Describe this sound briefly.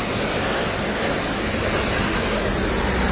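Road traffic noise.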